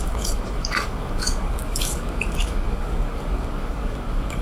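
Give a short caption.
Chewing and biting breaded fried chicken, with scattered crisp crackles as the crunchy coating is torn and bitten.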